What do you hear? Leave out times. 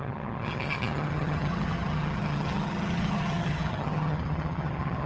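Street traffic.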